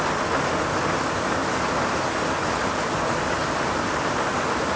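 Steady rain of a passing shower falling, an even hiss with no single drops or other events standing out.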